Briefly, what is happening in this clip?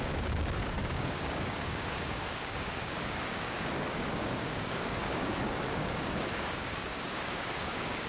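Loud, steady rush of freefall wind blasting over the camera's microphone during a skydive.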